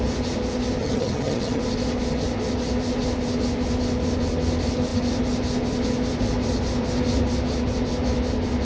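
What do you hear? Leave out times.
Abrasive cloth rubbed back and forth over the XLPE insulation of high-voltage cable ends, a continuous scratching, over a steady low hum.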